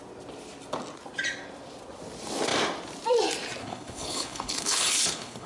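Wrapped gift boxes being handled, their paper rustling, with a sharp knock a little under two and a half seconds in and a brief falling voice sound just after it.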